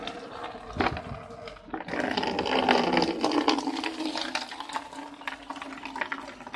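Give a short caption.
Many chicks peeping at once in a crowded brooder, under a rushing, noisy wash with scattered clicks and knocks.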